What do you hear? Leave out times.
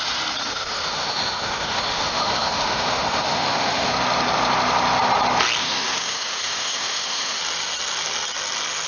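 Hand-held electric grinder running against a steel rail, grinding the rail to bare metal for a welded rail bond; the sound is steady.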